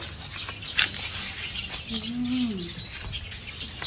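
A single knock about a second in, followed by one short hummed voice sound that rises and falls in pitch.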